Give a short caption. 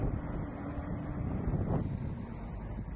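Wind buffeting the microphone, a loud, uneven rumble.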